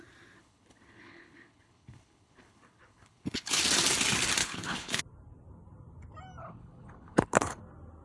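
A loud, even rushing scrape lasting about a second and a half. After it, a cat meows briefly, followed by two sharp knocks.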